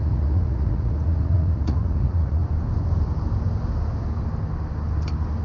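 Steady low rumble with a hiss above it, and two faint ticks, one about one and a half seconds in and one about four and a half seconds in.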